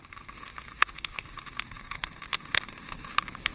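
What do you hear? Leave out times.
Dirt bike ridden over a rough, muddy trail, heard from a camera mounted on the rider. A constant clatter of sharp knocks and rattles covers a faint engine note that shifts in pitch now and then.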